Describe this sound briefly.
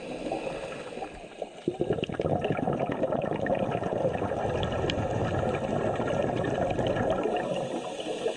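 Underwater sound through a GoPro's waterproof housing: a continuous, fluctuating gurgle and rush of water against the camera.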